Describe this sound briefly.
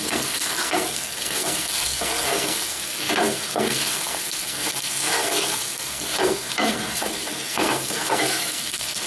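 Potatoes and green peas frying in spiced oil in a pot, with a steady sizzle.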